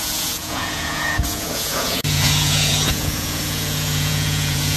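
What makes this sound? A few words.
carpet extractor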